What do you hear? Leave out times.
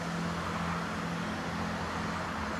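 Diesel multiple unit train running away down the line: a steady low engine hum that fades over a wide rushing noise.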